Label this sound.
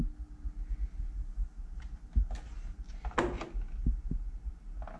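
telephone handset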